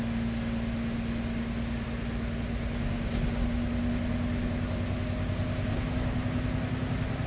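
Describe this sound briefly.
Cummins diesel engine and Voith automatic gearbox of an Alexander Dennis Enviro400MMC double-decker bus heard from inside the lower deck while under way.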